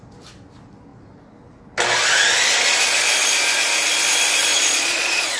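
DeWalt sliding compound miter saw started about two seconds in: its motor whine rises quickly and holds steady while the blade cuts a cedar board, then the motor winds down with a falling pitch near the end.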